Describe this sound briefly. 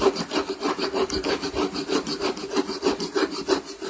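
Wire brush scrubbing rapidly back and forth over a wooden surface, scraping away polyurethane finish that comes off in flakes.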